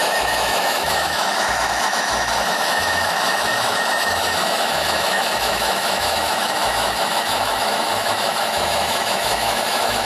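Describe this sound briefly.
A Thermomix TM6 blending a rempah spice paste of chillies, shallots, galangal, turmeric, candlenuts, shrimp paste and lemongrass in oil: a steady motor whirr with the blade chopping the paste fine.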